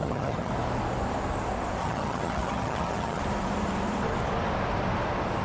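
Aerosol spray can of red rust-preventative primer hissing steadily as it is sprayed along sheet metal, the hiss easing off about four seconds in. A steady low hum runs underneath.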